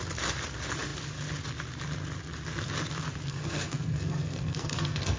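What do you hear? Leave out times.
Plastic snack bag crinkling and crackling as it is opened and handled.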